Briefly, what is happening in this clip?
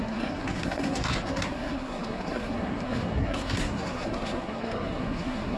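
Clear plastic wrapping crinkling and crackling as it is pulled and cut open around a bundle of steel hand files, with a few short sharp crackles over a steady background hiss.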